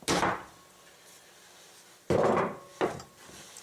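Side cutters snapping through a heavy-duty extension cord, a single sharp cut. About two seconds later come two knocks of the tool being set down on a wooden workbench.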